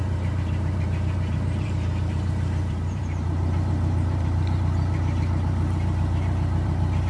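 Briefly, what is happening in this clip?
Narrowboat's diesel engine running steadily while under way, an even low drone.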